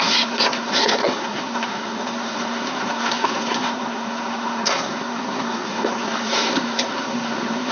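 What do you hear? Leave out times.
Workshop handling sounds: scattered knocks and clicks of wooden boards being moved and a table saw's rip fence being set, with the saw not running, over a faint steady hum.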